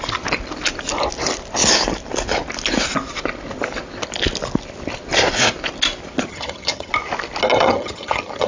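A person eating close to the microphone: crunchy bites and chewing of green onion kimchi, with wet mouth clicks and smacks. The loudest burst comes about seven and a half seconds in.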